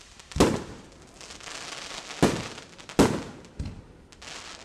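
Aerial firework shells bursting: four sharp bangs, three loud and one smaller, each fading away quickly, with a crackling hiss between them.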